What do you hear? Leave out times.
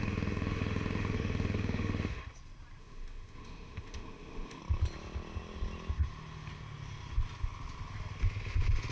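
Motocross bike engine running steadily at a constant pitch.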